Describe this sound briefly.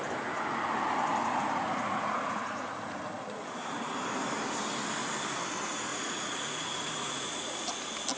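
Coal-fired Roundhouse live-steam model locomotive hissing steam steadily.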